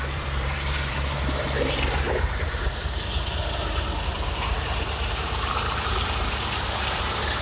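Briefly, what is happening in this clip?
Diesel engine of a tandem drum road roller running steadily with a low hum while compacting fresh bituminous macadam.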